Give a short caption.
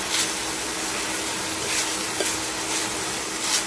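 Chicken pieces sizzling steadily in a stainless steel frying pan, with tongs clicking and scraping against the pan now and then. A steady hum runs underneath.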